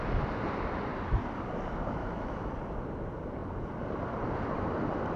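Small waves steadily breaking and washing up a sandy shore, with wind on the microphone.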